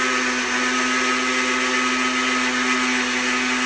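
Countertop electric blender running at a steady speed, blending banana, strawberries and orange juice into a smoothie.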